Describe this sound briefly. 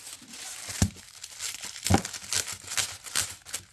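Packaging crinkling and tearing as a photobook set is unwrapped by hand.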